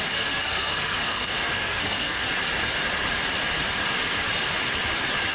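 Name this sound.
impact wrench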